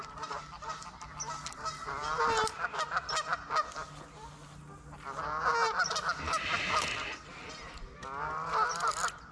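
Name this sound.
goose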